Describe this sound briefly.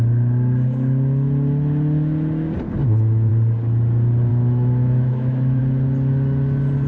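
Volkswagen TDI turbodiesel engine under hard acceleration, heard from inside the cabin.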